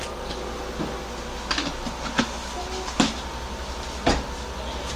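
Tomato sauce simmering in a small pot on a gas burner: a few separate soft pops from bursting bubbles over a steady low hum.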